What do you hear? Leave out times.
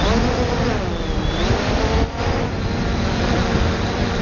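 3DR Solo quadcopter's electric motors and propellers whining, heard from its onboard camera. The pitch keeps rising and falling with the throttle.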